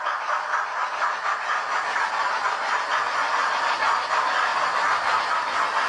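Model railway trains running past on the layout: a steady whirring of the locomotive motors and metal wheels on the track, with a fine, fast clicking running through it.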